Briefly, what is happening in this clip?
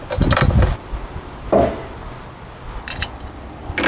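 Light metal clinks and taps of motorcycle bolts and parts being handled and pushed into place by hand, coming in a few short clusters.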